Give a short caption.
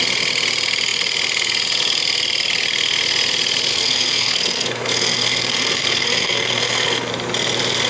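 Gouge cutting a spinning maple blank on a wood lathe, rounding over its edge: a steady hiss of shavings over the lathe motor's hum. The cutting hiss breaks off briefly several times as the tool lifts from the wood.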